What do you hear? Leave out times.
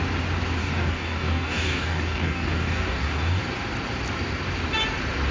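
Buses and cars idling in a traffic jam: a steady low diesel engine rumble.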